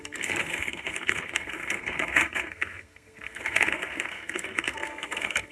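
Brown kraft paper bag rustling and crinkling as it is unfolded and opened by hand, in two spells with a short pause about three seconds in.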